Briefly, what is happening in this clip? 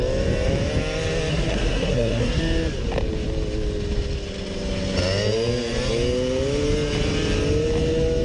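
Small-displacement racing motorcycle engine heard onboard at speed.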